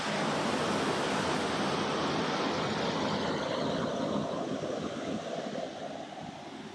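Rushing water of a mountain stream falling over rocks into a pool: a steady, dense rush that begins abruptly and grows quieter and duller over the last couple of seconds.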